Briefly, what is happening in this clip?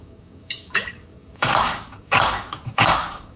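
Kitchen knife slicing onions on a wooden cutting board.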